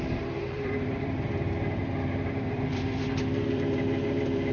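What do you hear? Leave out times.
A John Deere 4066R compact tractor's three-cylinder diesel engine running steadily under load, heard from inside the cab.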